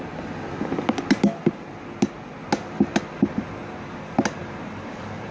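Irregular sharp taps and knocks of a ceramic plate as hands press and turn a raw chicken breast in flour, about a dozen over three seconds, the loudest about a second in.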